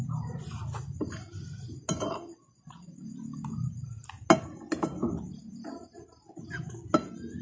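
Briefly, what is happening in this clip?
A metal spoon clinks and scrapes against a ceramic plate of rice, with about six sharp clinks spread out. Soft chewing can be heard between them.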